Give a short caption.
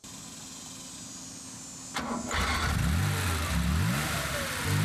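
A 1974 Porsche 911 Carrera's air-cooled flat-six engine starting.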